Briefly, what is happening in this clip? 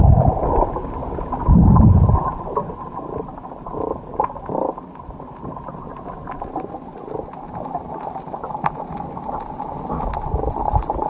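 Muffled underwater sound picked up by a GoPro inside its waterproof housing: a dull water rumble with scattered faint clicks.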